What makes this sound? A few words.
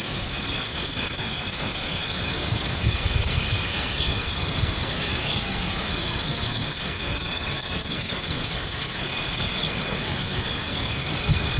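insects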